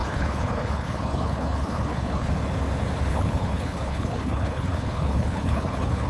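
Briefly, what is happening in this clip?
Steady low rumble of idling diesel fire engines.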